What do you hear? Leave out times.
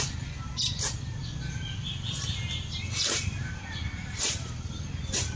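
Hand-cutting grass and weeds with a long blade.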